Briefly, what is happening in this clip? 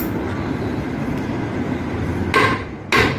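Hammer blows on a metal steering center-pin assembly clamped in a bench vise, metal on metal with a short ring after each hit.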